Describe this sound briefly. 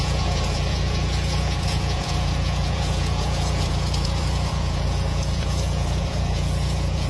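An engine running steadily at a constant speed, giving an even low drone with no change in pace.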